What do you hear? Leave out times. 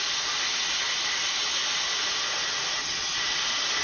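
Hypertherm handheld plasma cutter cutting through the steel trailer tongue.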